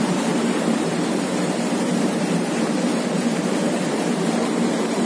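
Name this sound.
floodwater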